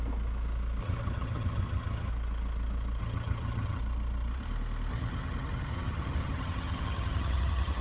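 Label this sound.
vehicle engine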